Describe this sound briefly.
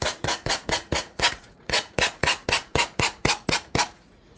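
Hand sanding with sandpaper.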